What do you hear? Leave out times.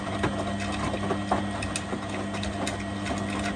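Two Beko washing machines running together.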